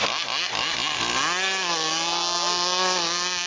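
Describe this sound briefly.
Radio-controlled speedboat running flat out.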